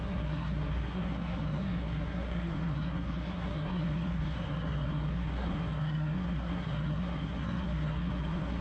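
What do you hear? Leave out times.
Diesel engines of two John Deere tractors working in tandem through deep mud, a steady drone with a constant low hum that does not change pitch.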